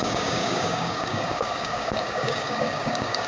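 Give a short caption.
Scuba diver breathing through a regulator underwater.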